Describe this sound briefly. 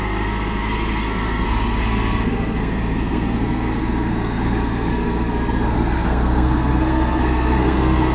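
Massey Ferguson 385 tractor's four-cylinder diesel engine running steadily under heavy load as it hauls an overloaded sugarcane trolley, growing louder as it approaches.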